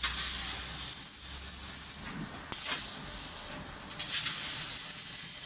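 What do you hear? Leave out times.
4000 W fiber laser cutter cutting 10 mm metal plate: a loud steady high hiss of the assist gas and the cut at the nozzle.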